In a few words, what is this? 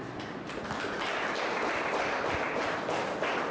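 applause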